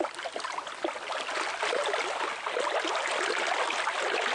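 River water splashing and gurgling at the surface, faint and full of small spatters, growing gradually louder.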